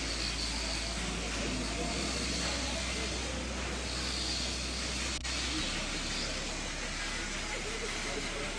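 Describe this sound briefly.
Steady loud hiss of metalworking in a busy fabrication workshop, with faint voices in the background.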